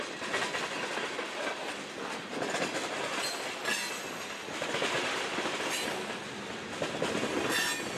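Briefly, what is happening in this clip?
Freight train rolling past at close range.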